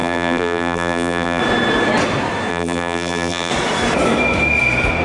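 London Underground tube train in a deep-level station: a loud, steady rush of running noise with high steady whining tones over it. A new, higher tone sets in about four seconds in.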